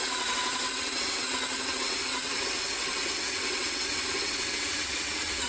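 Cordless drill running at a steady high speed, its bit boring into a wooden cabinet panel; the motor stops abruptly near the end.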